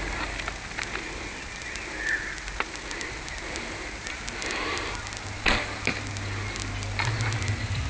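A bow being shot: one loud sharp snap of the bowstring released about five and a half seconds in, followed less than half a second later by a second, fainter sharp knock.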